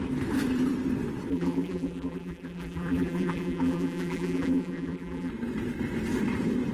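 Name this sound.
train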